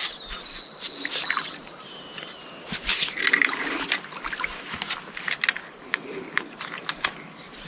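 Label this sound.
clicks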